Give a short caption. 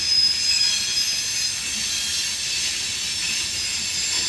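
Loaded rock cars of a freight train rolling through a curve, their wheel flanges squealing in several shifting high pitches over a low rolling rumble.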